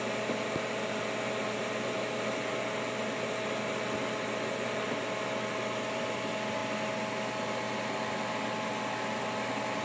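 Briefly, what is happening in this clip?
Steady whirr of an electric motor-driven fan, with a hum of several steady tones running through it.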